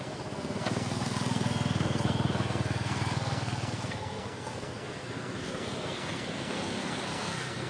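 A motor vehicle's engine going past, growing louder about a second in and easing off after about four seconds into a steadier, quieter engine hum.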